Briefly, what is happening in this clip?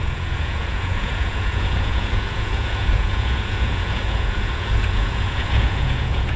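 Wind rushing over the microphone of a moving 150 cc scooter, its engine running steadily underneath.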